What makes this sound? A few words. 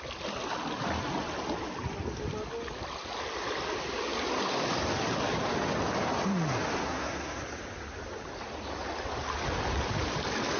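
sea waves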